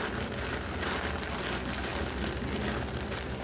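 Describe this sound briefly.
Packaging crinkling and rustling as a pack of socks is handled and opened.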